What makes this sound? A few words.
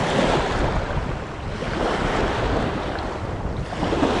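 waves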